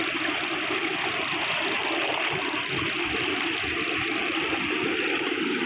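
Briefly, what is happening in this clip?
Running water gushing and splashing steadily through a small field ditch at a woven bamboo fish trap.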